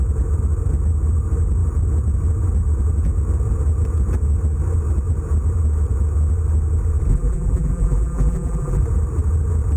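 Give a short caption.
Loud, steady wind rumble over the microphone of a handlebar-mounted camera on a road bike descending at speed.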